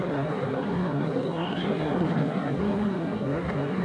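Steady wash of wind and sea water at the shoreline, with a low steady hum underneath.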